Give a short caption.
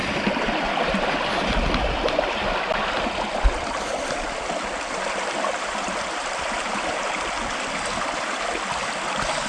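Small rocky creek running over stones in a steady rush and babble of water.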